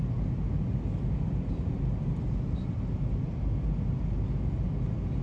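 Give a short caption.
Jet airliner cabin noise on final approach: a steady, unbroken roar of engines and rushing air, heavy in the low range, heard from a window seat.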